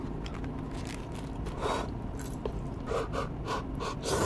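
A person eating instant cup noodles: short chewing and mouth sounds, coming quicker in the last second and a half, with the loudest near the end.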